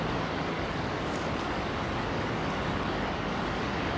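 Steady, even rumble of a distant Soviet VL10U electric freight locomotive and its train rolling toward the listener.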